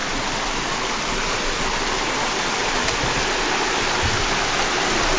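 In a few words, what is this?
stream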